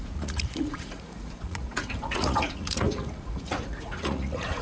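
Water lapping and splashing around a small boat, with scattered clicks and knocks from gear being handled aboard; the loudest knock comes about three seconds in.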